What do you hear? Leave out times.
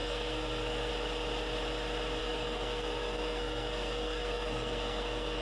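Steady electrical hum and motor whine of running workbench equipment.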